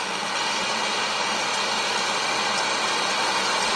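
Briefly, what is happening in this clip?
A tractor's diesel engine runs steadily with an even drone, growing slowly louder.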